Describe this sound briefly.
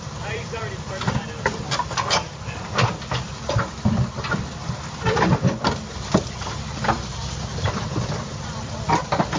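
Backhoe's diesel engine running steadily while its bucket crushes a scrapped car body, with irregular crunches, clanks and bangs of bending metal throughout.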